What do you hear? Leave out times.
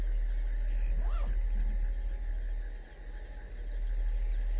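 A steady chorus of insects or frogs over a strong, low, pulsing drone.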